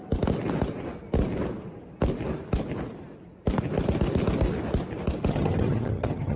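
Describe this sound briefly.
Mascletà firecracker barrage: strings of ground-level firecrackers exploding in rapid volleys of sharp bangs.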